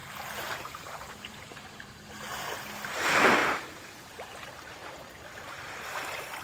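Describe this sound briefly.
Small waves lapping on a sandy lake shore.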